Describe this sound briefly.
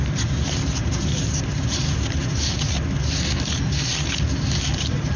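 Pokémon trading cards being handled and gathered into a stack.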